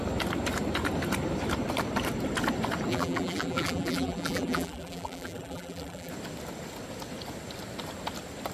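A rapid, irregular clatter of sharp clicks and knocks over a low rumble, which cuts off suddenly about five seconds in. After that comes a quieter background with a few scattered clicks.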